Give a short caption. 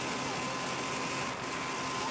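Outboard motor running at a steady speed, with wind buffeting the microphone and water rushing past the hull.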